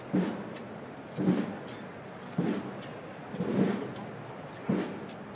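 Slow, evenly spaced thuds, about one a second and five in all, each with a low knock and a short scraping tail, marking the step of a Holy Week procession.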